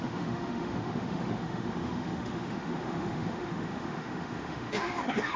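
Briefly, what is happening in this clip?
Propane burner under a large aluminum stockpot of seafood-boil water, running with a steady rushing noise.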